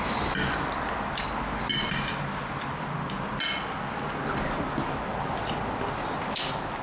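Metal forks clinking and scraping on ceramic plates during a meal: about ten short, irregular clinks, the loudest about two seconds in and near the end.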